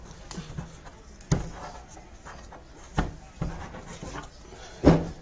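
Light handling noises of trading cards and hard plastic card holders on a desk: faint rustles and about five short taps, the loudest about four and a half seconds in.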